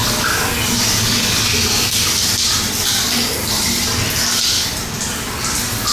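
Handheld shower head spraying water onto skin and a towel. The hiss of the spray swells and fades as the head is moved.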